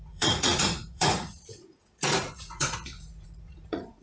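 A metal spatula knocking against a stainless steel cooking pot: six sharp clinks, three in quick succession in the first second, another just after, then two more about half a second apart.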